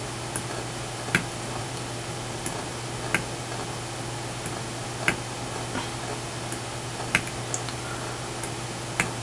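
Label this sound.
push button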